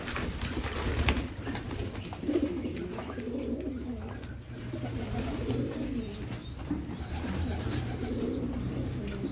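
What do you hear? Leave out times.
Pigeons cooing.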